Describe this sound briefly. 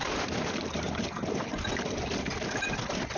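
Kitchen tap running into a sink while a glass is rinsed under it, with dishes and utensils clinking.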